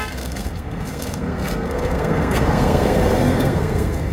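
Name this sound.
vehicle horn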